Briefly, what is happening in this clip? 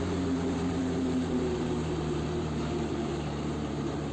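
Tractor's diesel engine running hard at a steady pitch, heard from on the tractor as it drives.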